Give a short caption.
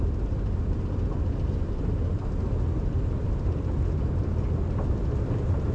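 A long escalator in a metro station running steadily: a continuous low rumble from its drive and moving steps.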